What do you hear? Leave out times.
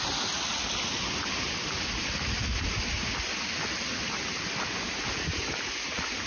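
A steady rushing noise, water-like, with scattered light ticks over it.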